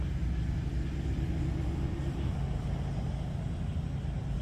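A vehicle engine idling steadily close by, a low, even hum with a fainter higher tone that fades out about halfway through.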